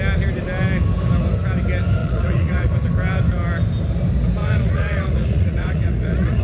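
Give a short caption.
Loud outdoor street din: a heavy, steady low rumble with voices coming and going over it.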